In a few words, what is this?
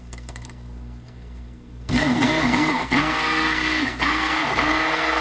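stick blender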